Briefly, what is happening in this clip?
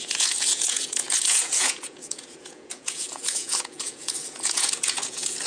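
A crimped foil trading-card pack wrapper being torn open and crinkled in the hands.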